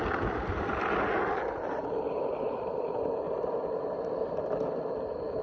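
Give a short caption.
Skateboard wheels rolling on asphalt.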